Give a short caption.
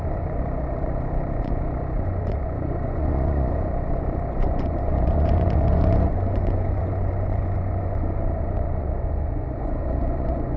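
A Honda NC750S motorcycle's parallel-twin engine running under way, mixed with road noise.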